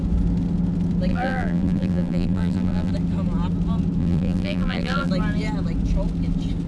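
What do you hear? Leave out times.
Steady low drone of engine and road noise inside a moving Jeep's cabin. Brief bits of voice sound come and go over it.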